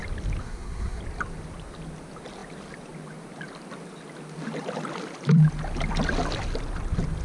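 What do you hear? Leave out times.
Canoe moving down a river.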